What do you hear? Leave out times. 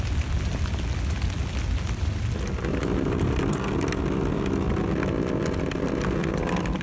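Steady rain falling onto a small garden pond, drops striking the water.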